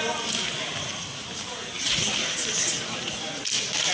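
Low murmur of spectators' voices in a school gym, with a single sharp smack near the end.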